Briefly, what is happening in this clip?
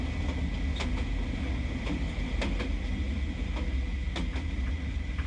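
Train wheels running on the rail at speed, heard close beside a railway car's bogie: a loud, steady, deep rumble with frequent sharp, irregular clicks and knocks from the running gear and track.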